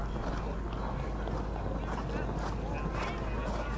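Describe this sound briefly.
Horse cantering on a sand arena, its hoofbeats heard as scattered soft thuds over a steady background of distant voices.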